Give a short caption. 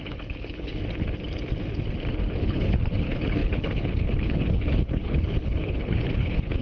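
Mountain bike speeding down a loose gravel and rock trail: wind rushing over the bike-mounted camera's microphone, with the rumble and rattle of the tyres and frame over stones.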